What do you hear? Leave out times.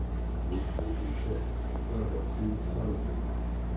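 City bus heard from inside the cabin. The engine hums steadily.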